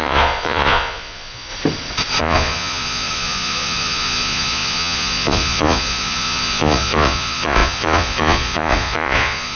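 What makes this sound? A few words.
hammer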